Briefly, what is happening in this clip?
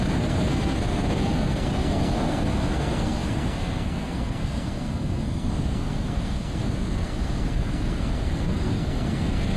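Ocean surf breaking and washing up a sandy beach: a steady rushing of several lines of waves, with no single crash standing out.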